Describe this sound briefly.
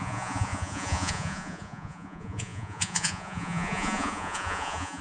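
Utility knife blade scraping and cutting into a plastic syringe barrel.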